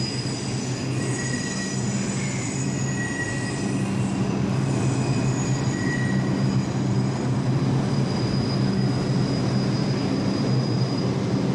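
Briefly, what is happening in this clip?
R142 subway train running through the station: a steady loud rumble of steel wheels on rail with a low motor hum.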